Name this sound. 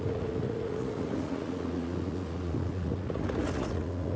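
car engine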